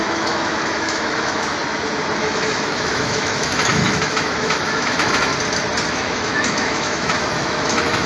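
Steady running noise inside a moving vehicle: a constant hum with light clicks and rattles scattered through it.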